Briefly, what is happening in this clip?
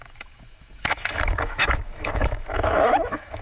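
Water heard underwater while spearfishing.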